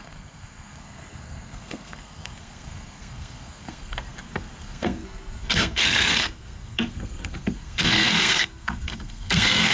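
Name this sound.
impact driver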